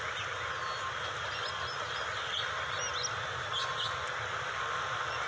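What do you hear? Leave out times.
Open-air nest ambience: a steady background hiss with many short, high bird chirps scattered through it, and a faint tone pulsing on and off in the background.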